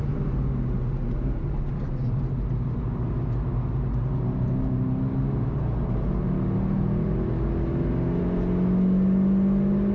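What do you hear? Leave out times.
VW Golf GTI TCR's turbocharged four-cylinder engine pulling hard at speed, heard from inside the cabin over road and wind noise.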